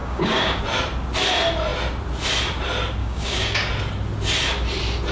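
A man breathing hard through a set of pull-ups, a sharp exhale about once a second.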